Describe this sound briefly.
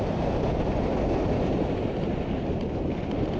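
Mountain bike riding fast down a dirt singletrack: wind buffeting the microphone over the rumble of the tyres and the rattle of the bike on bumps.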